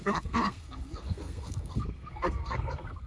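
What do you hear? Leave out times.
Backyard flock of chickens clucking and calling while feeding, with a few ducks among them.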